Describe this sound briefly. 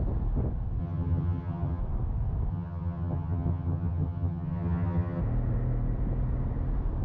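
Mercedes-Benz SL65 AMG's twin-turbo 6.0 V12 running steadily while the car is driven, with a constant rumble of road and wind noise.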